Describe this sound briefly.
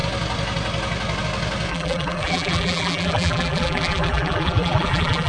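Ford tow truck's engine idling steadily with an even low pulse.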